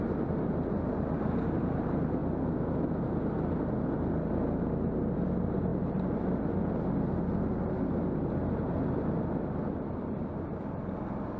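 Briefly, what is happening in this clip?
Snowmobile engine running steadily under way.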